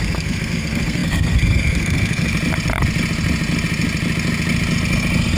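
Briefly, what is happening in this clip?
1931 Indian 101 Scout's flathead V-twin running steadily at low revs.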